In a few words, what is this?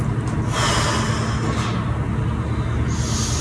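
breathing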